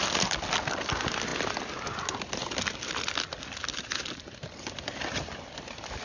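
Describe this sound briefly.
Dry leaves and twigs crackling and a plastic bag crinkling as a hand pushes a bagged package into a gap between fallen logs.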